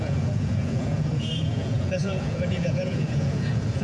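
Open-air street ambience: a steady low rumble of road traffic with faint, indistinct voices.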